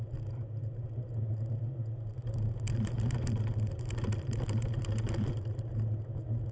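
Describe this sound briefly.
A motor vehicle travelling along a gravel road: a steady low engine drone.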